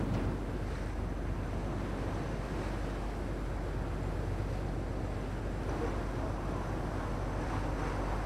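Sea water rushing and splashing along the hull of a tuna line-fishing boat under way, steady throughout, with a constant low hum underneath.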